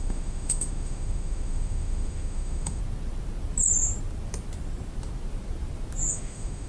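Woodland ambience heard from inside a tent: a few short, high-pitched bird chirps, the loudest about three and a half seconds in, with faint scattered clicks over a low, steady background rumble.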